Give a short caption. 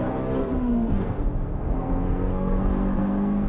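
Honda Civic EG's swapped GSR 1.8-litre DOHC VTEC four-cylinder heard from inside the cabin under a full-throttle test pull on a freshly reprogrammed ECU map.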